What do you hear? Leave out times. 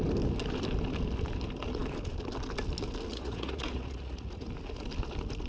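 Ibis Ripley full-suspension mountain bike ridden fast over dirt and rocky singletrack: tyres crunching and a steady clatter of small knocks and rattles from stones, chain and frame. Wind rumbles on the microphone.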